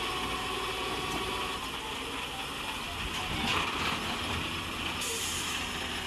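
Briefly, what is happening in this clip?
Heavy truck engine running steadily during a tow-truck recovery of an overturned dump truck.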